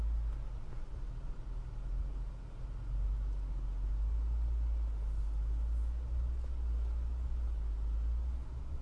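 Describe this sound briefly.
Jeep crawling up a rocky dirt trail in four-wheel-drive low range: a steady low engine and drivetrain rumble.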